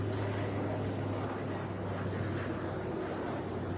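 Consolidated PBY Catalina flying past, its two Pratt & Whitney R-1830 Twin Wasp radial engines and propellers giving a steady, deep drone.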